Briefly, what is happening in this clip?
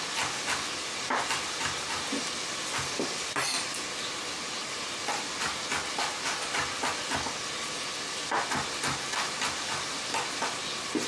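Chef's knife chopping fresh rosemary on a wooden cutting board.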